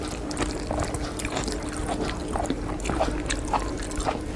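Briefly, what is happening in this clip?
Eating sounds: chewing and mouth noises with many small clicks, and a metal spoon scraping and clinking against a ceramic bowl as curry is spooned onto the plate, over a faint steady hum.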